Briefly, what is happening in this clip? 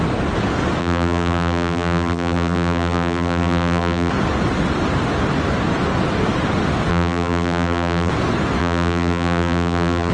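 Steady rushing of a flooded river, an even, unbroken noise of fast-moving water.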